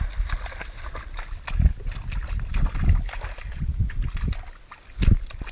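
Irish setter pushing through tall grass at a pond's edge: a busy rustling and crackling of stems, with repeated dull thumps and some light sloshing.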